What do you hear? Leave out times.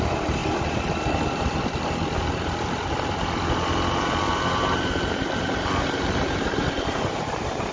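Motorcycle engines running at road speed: the small petrol engine of a homemade wooden-frame motorbike and the bike filming alongside it, over a steady rush of wind and road noise.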